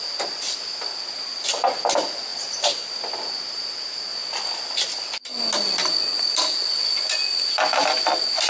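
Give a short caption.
Steady high-pitched drone of insects, with irregular sharp taps and knocks over it, some in quick runs; the knocks are the loudest sounds.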